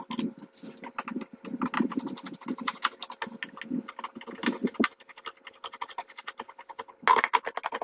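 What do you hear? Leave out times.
A hand screwdriver working on a 3D-printed plastic RC tank hull: irregular small clicks, ticks and scrapes as screws are turned into the plastic cover plate.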